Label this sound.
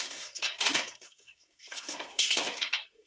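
food chopper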